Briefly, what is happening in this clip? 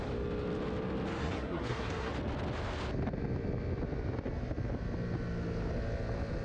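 Aprilia RSV4's V4 engine, heard from the rider's seat, revving up and down as the bike accelerates and backs off through the canyon corners.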